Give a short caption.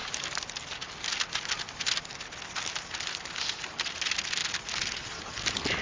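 Irregular crackling and rustling noise, dense and high-pitched.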